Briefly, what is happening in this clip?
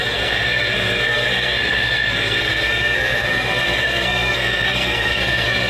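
Small Dynapac tandem road roller running steadily as it drives over gravel: a low engine drone under a steady high whine.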